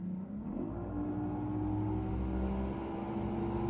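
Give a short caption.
Mercury OptiMax Pro XS 250 V6 two-stroke outboard throttled up hard to get the boat up on plane.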